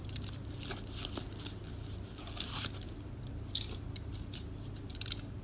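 Packaging being unwrapped by hand: faint, scattered crinkles and crackles of plastic wrap, a little busier about halfway through.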